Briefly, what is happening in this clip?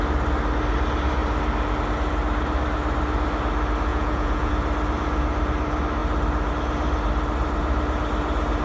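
Diesel trains running at the station: a steady low engine rumble with a constant hum, as a departing train draws away down the line.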